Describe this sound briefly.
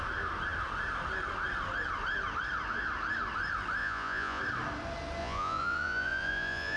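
London Fire Brigade Mercedes-Benz Atego fire engine's siren, switching between a fast yelp and a slow wail.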